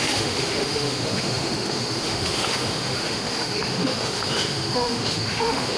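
Steady high-pitched drone of insects, with faint scattered clicks and rustles.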